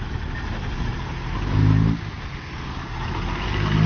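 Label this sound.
dump truck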